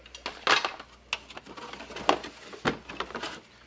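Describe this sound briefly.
Cardboard box and plastic parts bags being handled: rustling, scraping and scattered small knocks.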